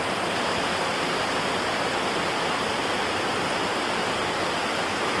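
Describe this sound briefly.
Creek water rushing over rocks, with a small waterfall pouring out of a rock face into the stream.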